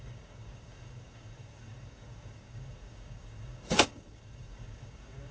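A Win&Win recurve bow shot: one sharp crack about four seconds in as the string is loosed and the arrow flies.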